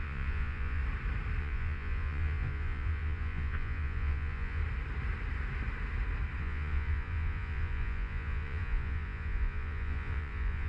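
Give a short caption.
Motorcycle riding at speed: the engine running steadily under a constant rush of wind over the microphone.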